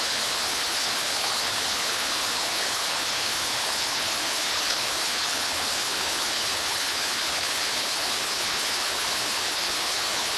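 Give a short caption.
Heavy tropical monsoon rain pouring steadily, a dense, even hiss.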